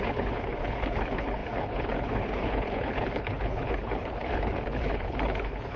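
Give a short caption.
A Vekoma mine train roller coaster running along its steel track, heard from a camera mounted on the train: a loud, steady rumble and rattle with scattered clicks and clacks.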